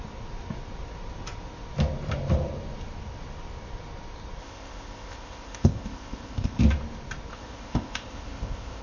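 Scattered small clicks and light knocks of metal parts being handled: screws and a small tool against the metal frame of a resin printer's FEP vat, with a few heavier knocks about one and a half and six and a half seconds in.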